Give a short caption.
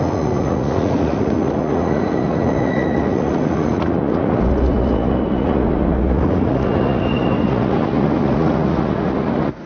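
A loud, steady rumble with thin high squealing tones over it.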